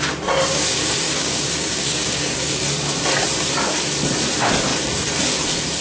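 Hot oil sizzling steadily in a stockpot on a gas burner, left over from browning a pork roast, as the base for cooking onions and tomato paste. A light knock or two sounds partway through.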